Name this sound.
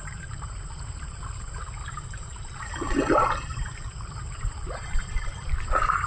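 water splashing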